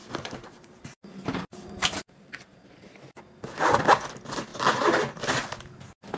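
Zipper of a fabric lunch bag being pulled open in two long strokes about four and five seconds in, after a few short handling knocks and rustles.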